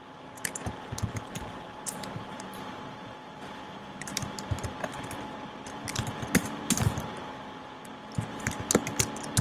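Typing on a computer keyboard: irregular key clicks in short uneven bursts, with pauses between, over a faint steady hum.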